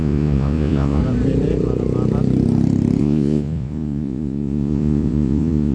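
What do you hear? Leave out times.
Motorcycle engine running as it rides through town traffic, its pitch rising and falling with speed, with other traffic around.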